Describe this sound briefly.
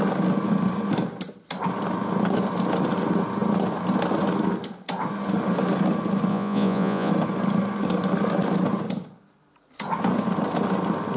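A twin-shaft shredder driven by an electric motor through a gearbox, running with a steady hum and a constant whine.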